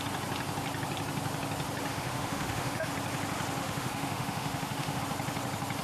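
An engine idling steadily with an even, rapid throb.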